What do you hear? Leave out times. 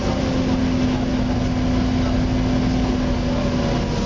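Volvo B7TL double-decker bus running, heard from the upper deck: a steady diesel engine and loud cooling-fan drone, the fan's vacuum-cleaner-like 'hoover' whine.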